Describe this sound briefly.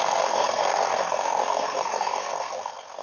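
Clockwork tin toys.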